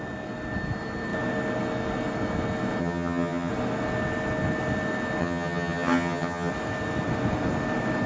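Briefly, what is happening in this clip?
Hankyu 5300 series electric train standing at the platform with a steady hum of tones.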